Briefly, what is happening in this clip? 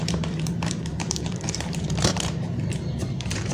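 Knife scoring and cutting through a slab of jaggery brittle (gur gachak) packed with chickpeas and peanuts: scattered crackling and crunching scrapes as the blade presses through the still-soft candy.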